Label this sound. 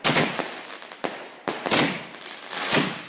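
firework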